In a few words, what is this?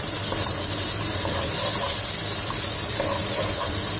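frying rice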